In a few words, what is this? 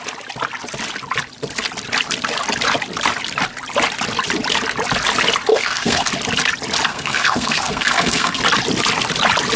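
water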